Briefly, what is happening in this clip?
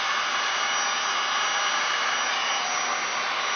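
Heat gun switched on with a click, building up to a steady blowing whir with a thin steady whine as it heats the epoxy resin.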